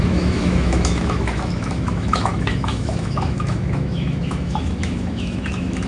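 Puppies lapping water from a plastic tub: quick, irregular wet clicks over a steady low rumble.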